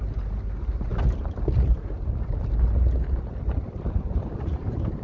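Vehicle driving over a rough dirt road, heard from inside the cabin: a steady low rumble with scattered knocks and rattles from the bumps.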